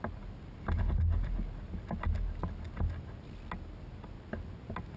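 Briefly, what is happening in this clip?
Irregular sharp clicks and knocks of fishing tackle against a plastic kayak while a hooked bass is fought.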